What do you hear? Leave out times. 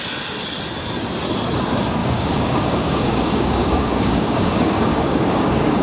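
Narrow-gauge steam locomotive and its train running past, growing louder, with a steady hiss of steam.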